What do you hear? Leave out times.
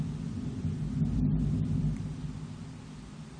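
Thunder.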